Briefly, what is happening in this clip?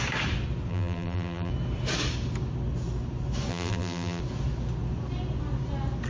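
Hand wire cutter/stripper snapping as wire ends are cut off and stripped.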